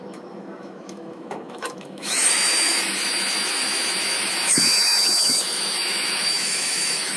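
Handheld hot air gun switched on about two and a half seconds in: a steady rush of blown air with a thin fan whine that rises as it spins up. It heats the wire joint on the laser tube's high-voltage terminal for about five seconds, then cuts off. A few faint handling clicks come before it.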